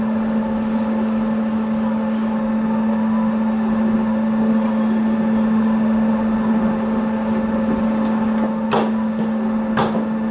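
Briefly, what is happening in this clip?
Plus Mill S5 five-axis dental milling machine running steadily as its spindle and bur mill a zirconia disc.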